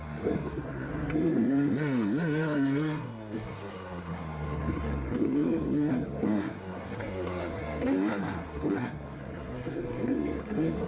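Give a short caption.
Off-road dirt bike engine racing, its pitch rising and falling over and over as the throttle is opened and closed.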